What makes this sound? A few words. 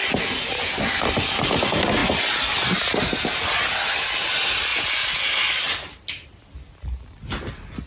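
paper bag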